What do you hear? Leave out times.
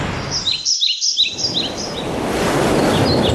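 Birdsong, quick high chirps in short runs, over a steady rushing noise.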